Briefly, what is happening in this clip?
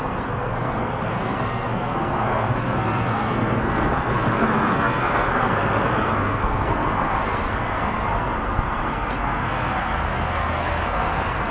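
Street traffic.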